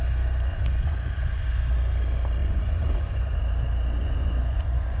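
Motorbike engine running steadily while riding, with a strong steady low rumble.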